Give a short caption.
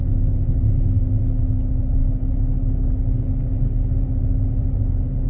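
Car driving slowly, heard from inside the cabin: a steady low rumble of engine and tyres with a constant hum, and a few faint ticks.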